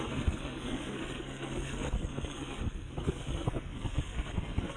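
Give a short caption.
Wind buffeting the microphone and water rushing and spraying under a knee board towed at speed behind a boat, with a low steady hum through most of it.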